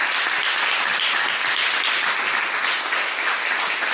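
Audience applauding at the end of a talk: many hands clapping at once, easing off slightly near the end.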